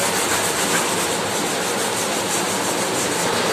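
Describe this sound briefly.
Steady rubbing on paper as colour is worked into a poster sheet by hand.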